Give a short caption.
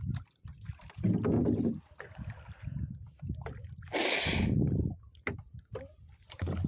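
Water lapping and sloshing irregularly against the hull and outrigger of a small wooden outrigger boat.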